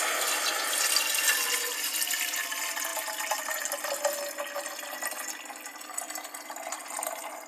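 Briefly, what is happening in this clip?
Kolin stainless-steel electric kettle heating water to the boil, a steady rushing and rumbling noise.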